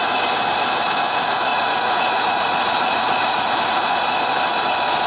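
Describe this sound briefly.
Märklin gauge 1 V 100 model diesel locomotive and freight wagons running steadily along garden track, heard from a camera riding on the train: a steady whine near one pitch over a constant rolling noise.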